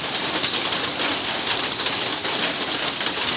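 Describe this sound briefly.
Heavy rain falling on a large sheet-metal roof: a steady, even hiss with no breaks.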